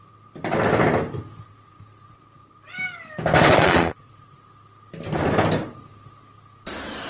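A cat calling loudly three times, about two seconds apart. The middle call starts with a short pitched meow before the louder, rougher part.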